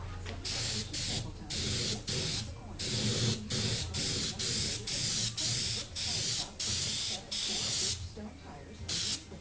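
Small airbrush spraying lacquer melt in short, repeated bursts of hiss, about one a second, pausing briefly near the end before two more quick bursts. The solvent is being misted onto the old lacquer to soften it so the new lacquer will bond.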